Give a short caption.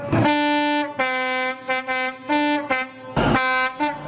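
Two-tone train horns, mostly from High Speed Train (InterCity 125) power cars, sounded in many short blasts at two alternating pitches, each clip cutting abruptly into the next.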